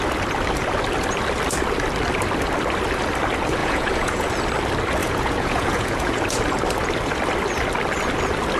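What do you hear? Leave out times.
A river flowing steadily, with a campfire crackling over it in a handful of sharp pops.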